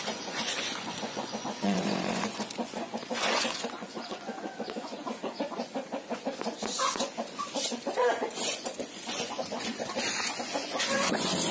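Chickens clucking, with rustling of foliage and crunching of dry leaf litter underfoot.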